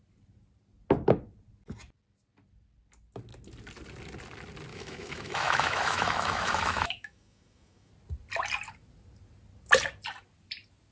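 A plastic tub is set down on a wooden bench with a thunk. Water then pours into it for about three and a half seconds, growing louder and stopping abruptly. A few short splashes and drips follow as a thin stream of cleaning liquid is poured into the water.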